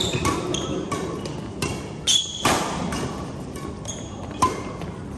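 Badminton doubles rally: rackets striking the shuttlecock in a quick run of sharp hits, with court shoes squeaking on the floor and crowd chatter behind, echoing in a large hall.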